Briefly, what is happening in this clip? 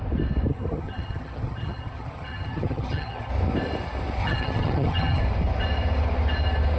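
MBTA commuter train led by an HSP46 diesel locomotive arriving.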